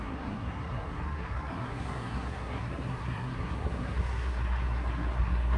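Steady low rumble of outdoor traffic noise, growing louder about three and a half seconds in.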